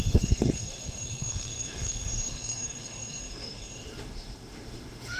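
Electric commuter train approaching on the track, a steady low running rumble, with a cluster of low thumps about half a second in.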